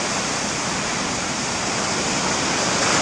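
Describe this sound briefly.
Ocean surf breaking and washing up a sandy beach, a steady rushing noise that swells and eases with each wave.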